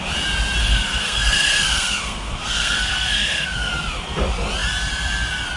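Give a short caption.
BETAFPV Meteor 65 1S tiny whoop in flight: its four small brushless motors and props whine, the pitch rising and falling with the throttle.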